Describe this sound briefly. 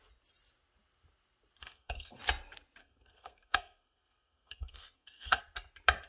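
Irregular metallic clicks and clinks of a T-handle hex key seating in and turning the cylinder base bolts of an Echo CS670 chainsaw as they are tightened down.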